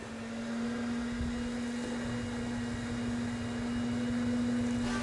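Force II cellulose insulation blowing machine running, with a steady hum that comes on right at the beginning over the rush of air and cellulose being blown through the hose into a wall cavity.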